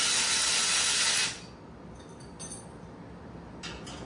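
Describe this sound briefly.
Ratchet wrench spun fast, a loud, rapid continuous clicking as a nylon-insert lock nut is run down on a bolt.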